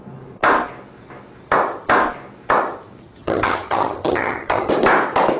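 A slow clap: single hand claps, each ringing briefly, spaced about a second apart at first, then quickening into fuller applause from a few people.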